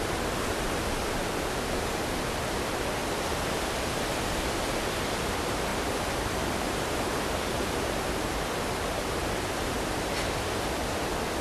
Soundscapes > Nature
Ambient. Autumn evening. Grasshoppers, the tree creaks. The wind, birds
treecreaks, windy